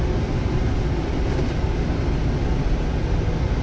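John Deere wheel loader's diesel engine running steadily as the machine drives slowly, heard from inside the cab as an even low rumble.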